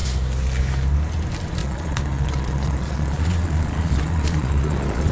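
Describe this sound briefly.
1981 BMW 635 CSi straight-six running, heard from the driver's seat, with its revs raised off idle for a while. Under it is the clicking of a leaking exhaust manifold gasket, a sound that can pass for tappets or injectors.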